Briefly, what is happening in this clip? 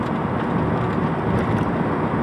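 Steady in-cabin road and engine noise of a manual car driving down a steep, winding mountain road.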